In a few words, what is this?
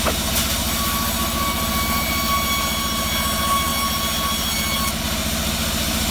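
band saw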